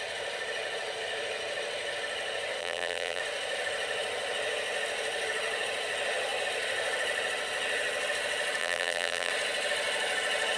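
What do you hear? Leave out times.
Pair of USA Trains NW2 G-scale model diesel switchers running with a freight train: a steady diesel-engine-like running sound with a rattle of wheels on the track, growing steadily louder as the locomotives come closer.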